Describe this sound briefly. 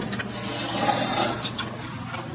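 Abrasive sanding strips rubbed back and forth by hand over a karambit's resin handle scales.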